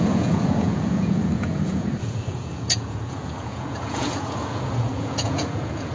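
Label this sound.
car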